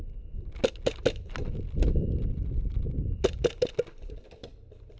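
Footfalls and gear rustling of a person moving over grass and mulch, with two quick runs of three or four sharp wooden cracks, one about a second in and one about three and a half seconds in.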